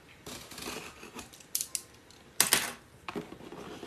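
A cardboard shipping box being handled and opened: rustling and scraping with a few sharp clicks, and a louder scrape about two and a half seconds in.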